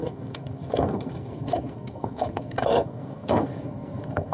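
Chef's knife cutting through raw sweet potato into thick slices and knocking on a wooden cutting board: about half a dozen irregularly spaced knocks, the loudest about three seconds in.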